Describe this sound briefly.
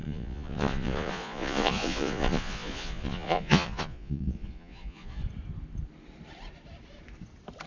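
Water splashing and sloshing beside a small fishing boat.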